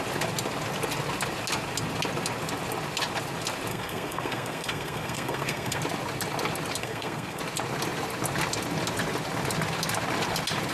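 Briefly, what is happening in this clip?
Hailstorm with rain: a steady hiss of falling rain with many scattered, sharp clicks and knocks of hailstones striking hard surfaces.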